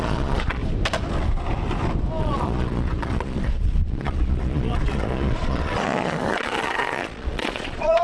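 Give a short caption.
Skateboard wheels rolling on concrete, with the metal trucks grinding along a concrete curb edge in slappy curb grinds and the board clacking against the pavement.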